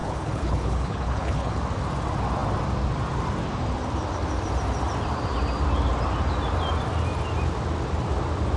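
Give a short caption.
Meadow nature ambience: a steady soft wash of outdoor background noise.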